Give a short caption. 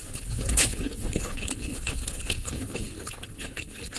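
Close-miked eating of spicy seblak with snow fungus: wet chewing and slurping of the gelatinous, crunchy fungus in broth, with a wooden spoon scraping the glass baking dish.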